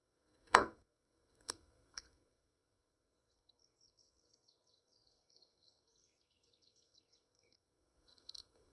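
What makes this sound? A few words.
whittling knife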